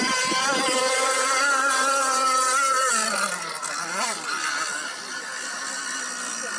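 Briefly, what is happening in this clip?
Model shrimp boat's motor running with a steady whine whose pitch wavers.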